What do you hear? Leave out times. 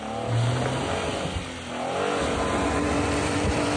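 Car engine revving.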